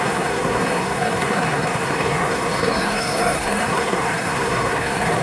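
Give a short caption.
Textile warping machine running steadily.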